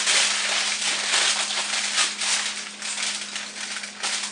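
Aluminium foil crinkling and crackling as hands crimp it down around the rim of a baking dish, with many quick crackles that ease off near the end.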